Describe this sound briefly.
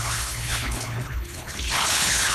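Water from a hand-held pistol-grip hose sprayer hissing and splashing onto a wet dog's coat and into a stainless steel grooming tub.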